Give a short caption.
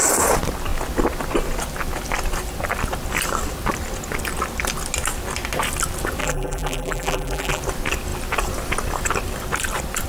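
Close-miked eating of spicy instant ramen: steady chewing and crunching with many small wet mouth clicks.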